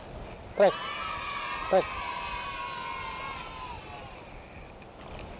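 A Shimano FX1000 spinning reel whirring steadily for about three seconds, its pitch sinking slightly as it slows and then fading out. A snakehead has just struck the lure on ultralight tackle.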